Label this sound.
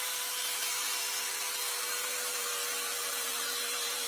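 circular saw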